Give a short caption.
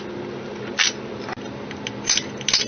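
A run of sharp clicks.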